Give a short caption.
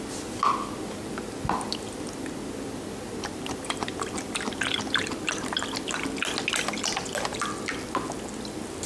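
Chicken broth poured from a carton into a stainless steel pot of quinoa, splashing in a few short pours, among scattered drips and small ticks.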